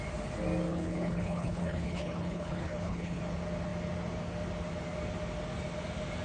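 Steady low background rumble with a constant thin hum. A deeper drone joins about a second in and fades out after about five seconds.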